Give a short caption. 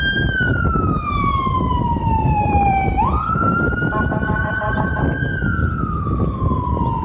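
A siren wailing in a repeating cycle: the tone jumps up quickly.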